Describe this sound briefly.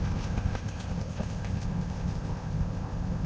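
Small vehicle engine running steadily at a low, even speed: a dense low rumble with a fine throb that holds the same pitch throughout.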